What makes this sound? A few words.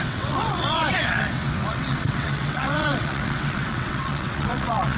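soccer players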